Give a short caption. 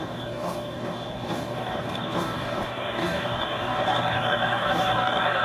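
HO scale model passenger train running on the layout.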